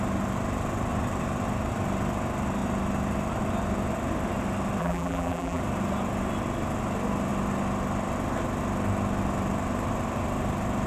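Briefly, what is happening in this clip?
A steady machine drone with a constant hum, like an engine running at an even speed.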